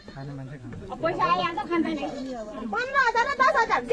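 Several people talking over one another at close range, with some high, wavering voices.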